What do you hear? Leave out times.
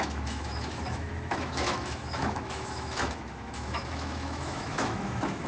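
Automated side-loader garbage trucks at work: the engine and arm hydraulics rise and fall in pitch as the arm lifts and tips wheelie bins into the hopper. Repeated sharp bangs come from the bins knocking against the truck and trash dropping in.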